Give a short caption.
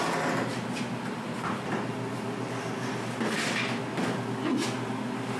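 Several short knocks and scrapes of kitchen work, about five in all, over a steady machine hum.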